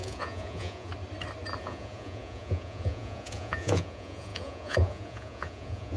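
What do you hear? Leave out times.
Plastic housing of a Hikvision dome IP camera being pried apart by hand with a screwdriver: scattered small clicks and scrapes.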